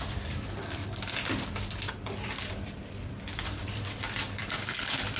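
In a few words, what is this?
plastic bag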